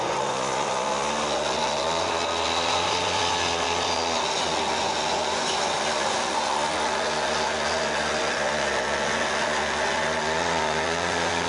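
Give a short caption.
Small moped engine of a motorized tricycle running under way. Its pitch dips.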